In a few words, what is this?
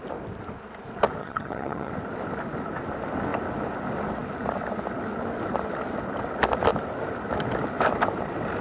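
wind noise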